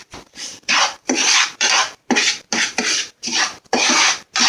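Wooden spatula scraping and stirring dry semolina (rava) as it roasts in ghee in a non-stick pan: a rasping scrape repeated about twice a second.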